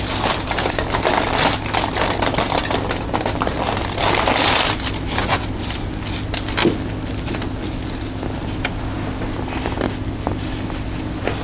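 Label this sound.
chewing starch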